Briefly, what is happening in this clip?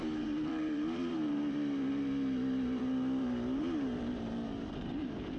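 KTM 300 XC two-stroke dirt bike engine being ridden on a trail.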